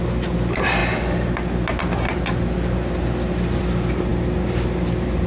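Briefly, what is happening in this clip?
Two steel open-end wrenches clicking against a plunge router's collet nut and spindle as the collet is tightened on an end mill.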